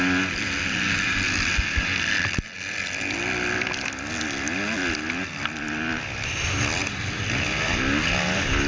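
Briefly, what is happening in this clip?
Honda CRF250R four-stroke single-cylinder motocross engine heard from on board the bike, revving up and down with the throttle and briefly dropping off a few times. A few sharp knocks stand out over the engine.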